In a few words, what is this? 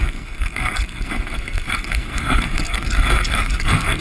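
skiing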